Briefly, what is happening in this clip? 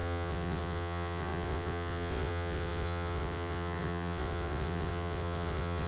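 Farm tractor's diesel engine running steadily at a constant pace as the tractor is driven through shallow floodwater and mud.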